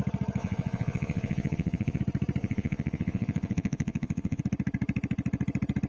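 Yamaha Mio GT scooter's single-cylinder four-stroke engine idling through a short aftermarket exhaust fitted with a DB killer silencer insert: a steady, even exhaust pulse with no revving.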